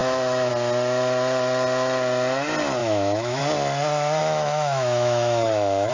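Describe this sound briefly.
Big-bore Jonsered chainsaw bucking through a large log under full load, its engine note sagging and recovering repeatedly as it is leaned into the cut.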